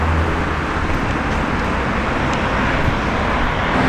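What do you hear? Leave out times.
City street traffic: cars running through an intersection, heard as a steady low rumble of engines and tyres.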